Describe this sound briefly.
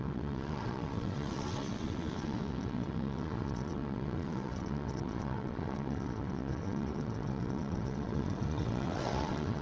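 Steady engine and tyre noise inside a moving Toyota car.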